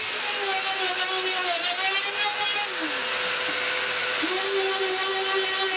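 Makita RP0910 plunge router running at speed while milling loose-tenon slots in beech, with a vacuum dust extractor drawing through the hose alongside. The motor's pitch sags about two and a half seconds in and picks up again about a second and a half later.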